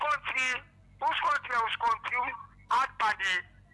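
Speech: a caller talking over a telephone line, in short phrases with brief pauses.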